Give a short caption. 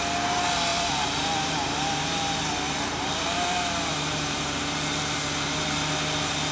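Motors running steadily: a low engine drone with a higher whine that wavers in pitch, while cars pass on the street.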